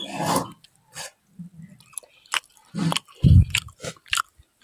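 Close-up chewing of a mouthful of rice and jackfruit curry, with scattered short, sharp mouth clicks and a low thump about three and a half seconds in.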